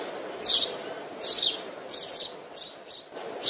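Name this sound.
bird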